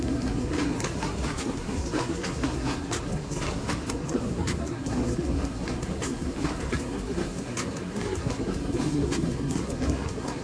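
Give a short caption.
1944 PCC streetcar running along the track, heard from inside the car: a steady rumble of steel wheels on rail with frequent irregular clicks and clacks.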